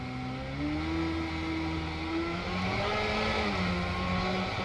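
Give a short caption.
Jet boat engine driving its water jet.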